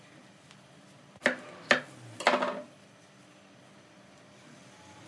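Three sharp knocks about one and a half seconds in, the last a short clatter with a little ringing: a kitchen knife being handled and set down on a wooden cutting board and tabletop.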